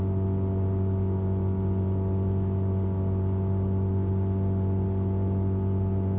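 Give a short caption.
Boat motor running steadily at constant speed under way, its drone holding one even pitch throughout.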